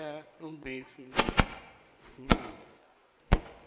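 Sharp knocks and clicks picked up directly by a headset microphone as it is put on and adjusted. There are five separate knocks, two of them close together about one and a half seconds in, and a man's muttered voice in the first second.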